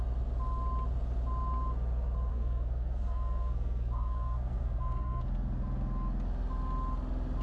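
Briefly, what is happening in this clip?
Bobcat mini excavator's diesel engine running.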